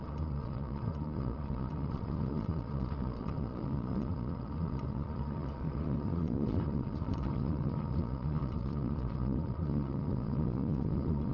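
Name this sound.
wind noise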